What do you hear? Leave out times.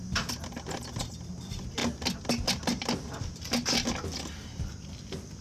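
Irregular metallic clicks and clanks in clusters of sharp knocks, as a truck's front coil spring is worked loose and pulled out from its seat on the axle.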